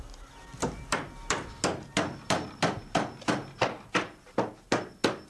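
A hammer driving nails into a wooden board gate: about fifteen steady, evenly spaced blows, roughly three a second, each with a short metallic ring, starting about half a second in.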